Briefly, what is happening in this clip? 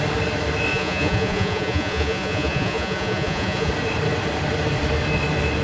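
Norfolk Southern intermodal freight train rolling past car after car with a steady rumble. The wheels squeal high-pitched as they grind around the sharp curve.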